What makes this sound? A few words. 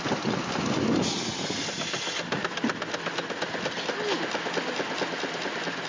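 steam machinery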